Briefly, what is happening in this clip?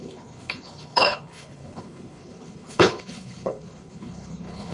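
Metal spoon clinking against bowls as thick porridge is spooned from a glass bowl into a ceramic bowl: about seven separate sharp clinks.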